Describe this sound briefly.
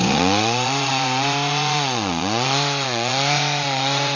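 Chainsaw revved at high speed in two long spells, its pitch dipping and recovering as the throttle is worked.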